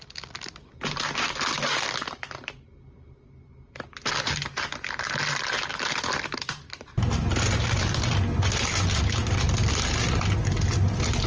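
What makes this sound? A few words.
plastic packet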